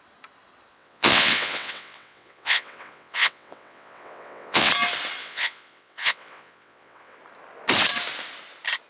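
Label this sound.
rifle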